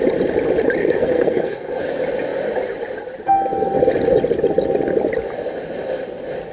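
Scuba diver's exhaled bubbles from a regulator, heard underwater: two long bubbling exhalations, the second starting abruptly about halfway through.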